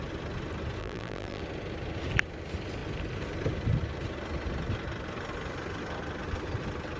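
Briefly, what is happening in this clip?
A vehicle engine idling steadily, with a few sharp knocks and thumps over it.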